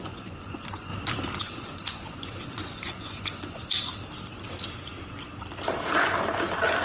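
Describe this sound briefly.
Close-miked mouth sounds of eating stewed fatty pork and noodles.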